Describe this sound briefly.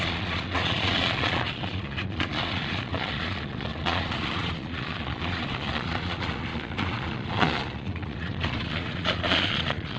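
A dry, crumbly sand-and-cement cake being squeezed and broken apart by hand on a plastic sheet: continuous gritty crunching that swells and eases in repeated surges as each handful gives way.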